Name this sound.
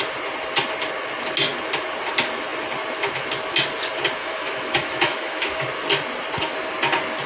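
screwdriver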